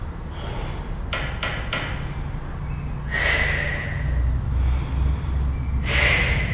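A woman breathing hard during a seated core exercise, with two long, noisy exhalations about three and a half and six seconds in. A few faint clicks come shortly before them.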